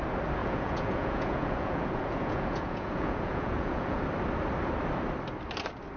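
Steady cabin roar of an Airbus A340-300 in cruise flight, a dense even rush of engine and airflow noise. A short sharp click about five and a half seconds in, after which the roar is slightly quieter.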